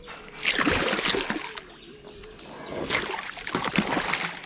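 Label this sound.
birds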